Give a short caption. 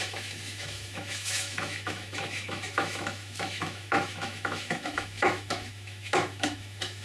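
Hand screwdriver driving screws through a bulkhead into a wooden kayak hull: faint, irregular clicks, creaks and scrapes of tool, gloves and wood, over a faint steady hum.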